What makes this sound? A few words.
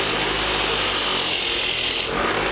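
bench grinder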